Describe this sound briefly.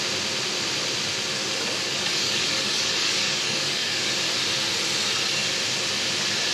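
Belt sander running steadily while it grinds the hub end of a wooden wagon-wheel spoke, shaping the spoke to fit the hub.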